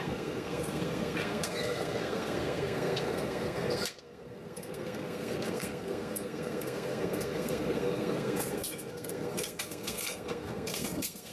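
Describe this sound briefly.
Steady rush of a forge running.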